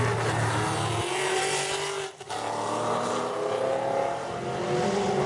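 Drag race cars accelerating hard down the strip, their engine pitch climbing steadily. The sound breaks off briefly about halfway through, then picks up again with another run of engines climbing in pitch.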